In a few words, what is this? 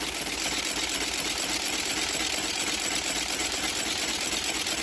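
outsole stitcher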